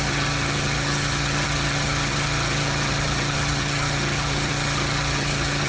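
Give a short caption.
Pressure washer motor running steadily with a constant low drone during a foam-cannon car wash.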